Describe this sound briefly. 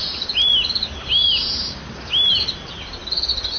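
Small wild birds chirping and calling.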